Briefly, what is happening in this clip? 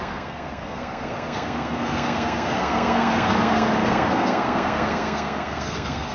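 Heavy trucks and other road traffic passing.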